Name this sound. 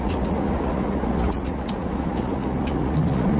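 eating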